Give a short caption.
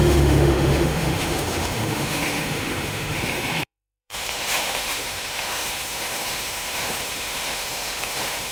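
Fried quail eggs sizzling gently in a thick, sticky fish-sauce glaze in a nonstick frying pan on low heat, stirred with a spatula, with small clicks and scrapes.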